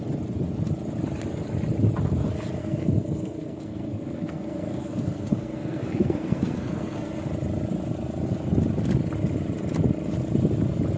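Boat engine running steadily with an even hum, over an irregular low rumble of wind.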